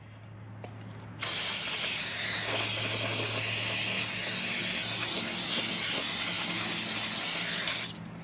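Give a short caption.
A few light metal clinks.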